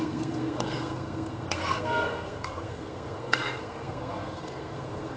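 A spoon scraping against a dish as cooked, syrupy pineapple pieces are pushed off into a bowl of whisked curd, with three sharp clinks of metal on the dish, over a low steady hum.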